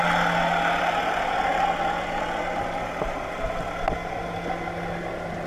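Motorboat engine and propeller heard underwater as the boat passes overhead: a steady low hum that slowly fades away. One sharp click about four seconds in.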